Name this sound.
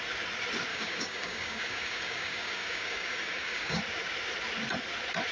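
box lid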